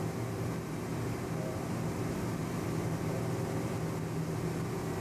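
Steady mechanical hum of a Mori Seiki NH5000 horizontal machining center running, with several steady low tones and no breaks.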